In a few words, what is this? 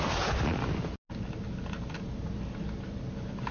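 phone handling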